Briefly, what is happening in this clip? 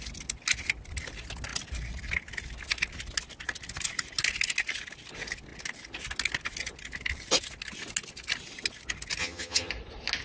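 Seat belt retractor's flat steel return spring being coiled back into its plastic housing by hand: scattered small metallic clicks and light rattles, irregular throughout.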